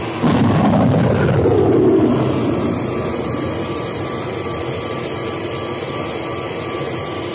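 Surface-to-air missile launch: the rocket motor ignites with a loud blast about half a second in. After about two seconds it eases into a steady rushing noise as the missile climbs away.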